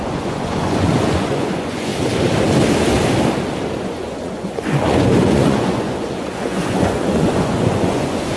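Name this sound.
wind noise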